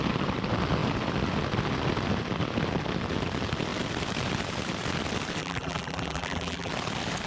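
Heavy thunderstorm rain pelting a tent, a loud, dense, steady patter of drops.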